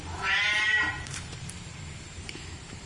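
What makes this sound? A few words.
cat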